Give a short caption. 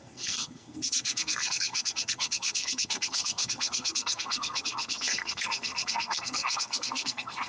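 Felt-tip marker colouring on paper.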